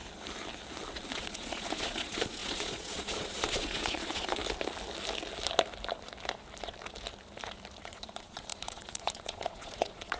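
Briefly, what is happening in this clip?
A silicone-coated whisk working flour into egg yolk batter in a glass bowl.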